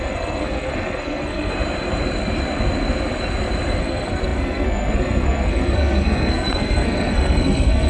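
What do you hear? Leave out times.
Stadler FLIRT Class 755/4 bi-mode multiple unit running on its diesel engines as it draws into the platform: a low rumble of engines and wheels that grows louder as it comes closer.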